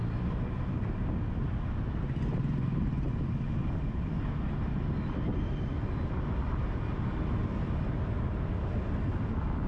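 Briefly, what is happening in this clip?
Steady road and traffic noise heard while riding along a city street, a continuous low rumble with no break.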